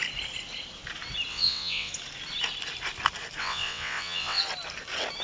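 Small birds chirping and calling in short, quick rising and falling notes, with scattered short clicks among them.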